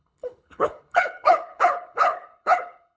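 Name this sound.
dog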